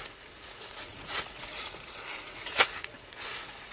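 Dry leaf litter and netting rustling and crackling as hands pull and gather a cast net on the ground, in short irregular bursts with one sharp crackle about two-thirds of the way through.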